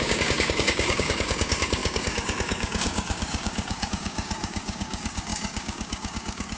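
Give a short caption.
Kentavr walk-behind tractor's single-cylinder diesel engine running at a steady beat.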